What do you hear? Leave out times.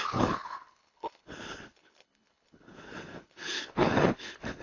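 Scattered short breaths and rustles.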